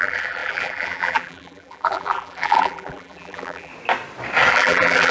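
Steel scriber scratching along thin sheet steel as it traces round a plywood template: scraping strokes, with a few short clicks in the middle and the longest, loudest scrape near the end.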